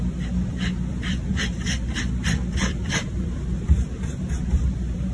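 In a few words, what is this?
paintbrush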